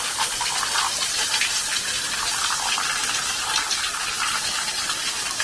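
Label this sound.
waterfall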